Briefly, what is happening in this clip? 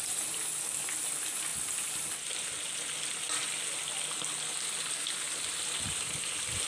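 Masala-marinated chicken pieces frying in hot oil in a pan.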